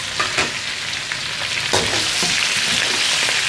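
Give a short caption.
Crab pieces sizzling in hot oil in a wok, with a spatula scraping and knocking against the pan now and then as they are stirred.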